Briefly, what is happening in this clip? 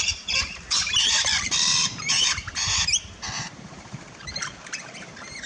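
A flock of parrots, rainbow lorikeets and crimson rosellas, screeching and chattering over one another, with many short rising and falling calls.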